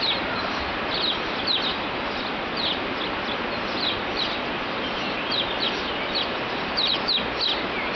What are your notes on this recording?
The recording was made on the train line between Benevento and Avelino, a rail line that was shut down in October 2012.